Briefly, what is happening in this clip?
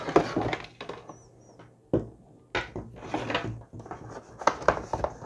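Hands handling a cardboard headset box and its packaging.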